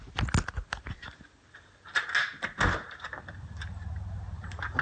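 Knocks, clatters and rubbing of a phone being handled and carried, loudest at the start and twice more around two and a half to three seconds in, then a steady low hum from about three seconds in.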